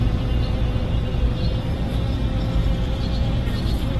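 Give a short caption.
Bees buzzing in flight: a steady hum over a low rumble, with faint short high chirps now and then.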